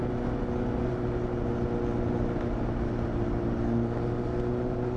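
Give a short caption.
Kawasaki Z800's inline-four engine accelerating.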